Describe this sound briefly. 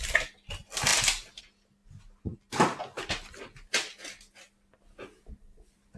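Cellophane wrap being torn and crinkled off cardboard trading-card hanger boxes, with scattered crackles and clicks as the boxes and packs are handled.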